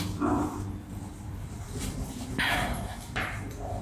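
Whiteboard duster wiped across the board in short strokes, the loudest sweep about two and a half seconds in. A brief pitched sound comes about half a second in.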